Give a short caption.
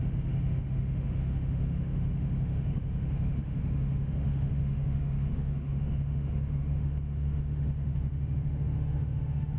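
Scania coach's engine and road noise heard from inside the cabin near the rear: a loud, steady low drone with a constant engine note.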